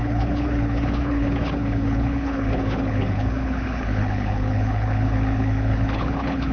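New Holland backhoe loader's diesel engine running steadily under load as the backhoe arm works a bucket of dirt, a low drone with a steady whine on top.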